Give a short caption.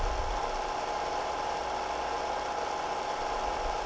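Steady whir of a running 8 mm film projector, with an even hiss and a constant high hum.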